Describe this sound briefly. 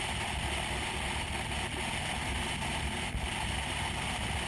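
Motorcycle cruising at a steady speed: the engine runs evenly under a constant rush of wind past the windshield and microphone.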